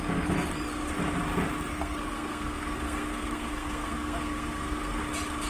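Steady machine hum: a constant low rumble carrying a few unchanging tones.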